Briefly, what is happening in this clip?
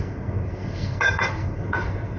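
Steel kitchen knife blade tapping and scraping against a wooden cutting board while it presses breadcrumbs onto the sides of a skewered chicken piece.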